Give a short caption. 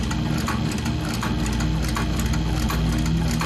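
Sewing machine stitching a leather seam: a steady motor hum under a fast, even run of needle strokes.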